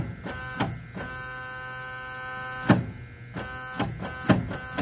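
The starting system of a 1970 XM818 army truck, tried several times: each try brings a sharp click and a steady electric buzz that cuts in and out, and the engine never turns over. The batteries are too weak to crank the engine.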